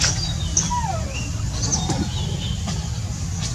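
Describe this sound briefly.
Scattered short, high-pitched animal chirps and clicks.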